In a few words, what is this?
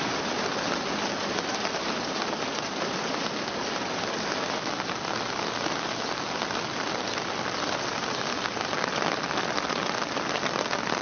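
rain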